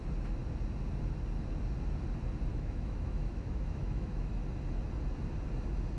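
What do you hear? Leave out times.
Steady cabin noise of an Airbus A321 on approach, a deep rush of airflow and engine drone heard from a window seat.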